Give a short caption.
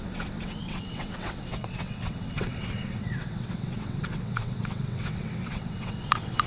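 Paintbrush bristles scrubbing the outside of a dirty chainsaw carburetor.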